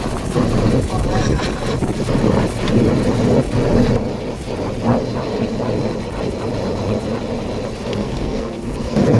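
Low, steady road and engine noise of a car climbing a mountain road, heard inside the cabin, with a few faint ticks.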